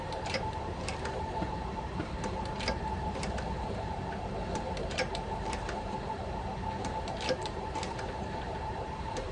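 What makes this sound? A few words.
sewing machine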